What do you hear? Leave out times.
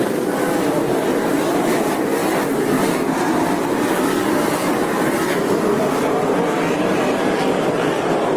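A field of USAC sprint cars racing on a dirt oval, their engines running loud and steady with no break as the pack circles the track.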